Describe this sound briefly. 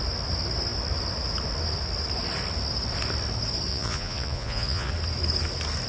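Crickets chirring in a steady, unbroken high-pitched trill.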